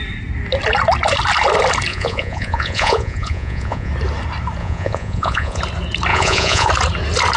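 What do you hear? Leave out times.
Shallow lake water splashing and sloshing in irregular bursts as a large carp is released by hand from a floating retention sling and swims off.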